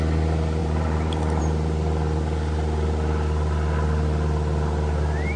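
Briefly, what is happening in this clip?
A vehicle engine idling steadily, a low even hum that holds one speed throughout.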